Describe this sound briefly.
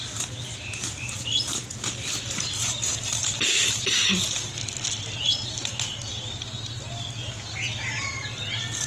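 A fish being cut up on a boti, a curved blade fixed upright on a stand, over a plastic sheet: scattered knocks, scrapes and crinkles of plastic.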